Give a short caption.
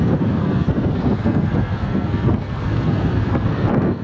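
Aérospatiale AS 332 Super Puma helicopter running on the ground: steady twin-turbine whine and main-rotor noise at a constant pitch.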